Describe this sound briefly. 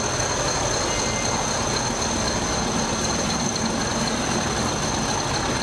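English Electric Class 40 diesel locomotive and its train passing close by.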